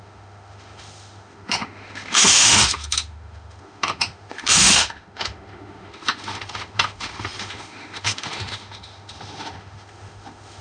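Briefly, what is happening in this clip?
Clicks and rattles of plastic casing, keys and circuit boards being handled while a cassette boombox is taken apart by hand.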